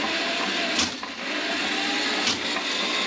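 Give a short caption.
Electric drain-cleaning machine running steadily with its spinning snake cable fed into a kitchen sink drain to clear a grease clog.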